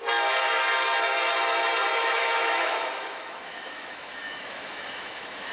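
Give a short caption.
Horn of a Norfolk Southern SD70ACe diesel locomotive sounding four blasts as the train approaches, each louder than the one before, in the pattern of a grade-crossing signal. The rumble of the oncoming train builds after the last blast.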